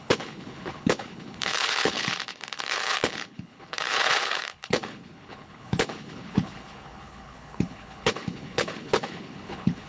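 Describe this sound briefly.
A 100-shot, 1.2-inch consumer fireworks cake (PyroKaskad 'Russian Cuirassiers') firing shot after shot.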